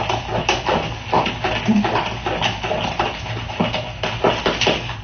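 A spatula stirring a gritty paste of sugar, coconut oil and crushed candy cane in a plastic tub, making irregular scrapes and clicks against the container.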